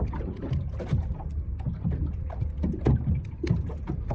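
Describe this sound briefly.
A small boat drifting at sea: irregular knocks and splashes of water against the hull over a steady low rumble.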